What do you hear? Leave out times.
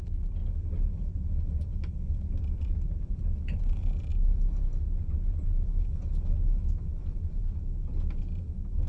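Steady low rumble of a moving passenger train, with faint scattered clicks.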